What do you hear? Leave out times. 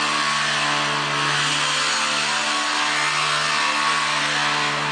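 A small ATV engine running loud and steady at high revs as the red four-wheeler spins circles through the snow, with only slight dips in pitch.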